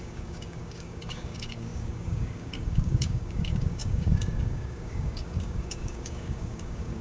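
Small metallic clicks and taps as parking brake shoe parts (the shoe, a small spring and a stopper pin) are handled and fitted against the drum brake's backing plate, with a low rumble of handling noise about midway.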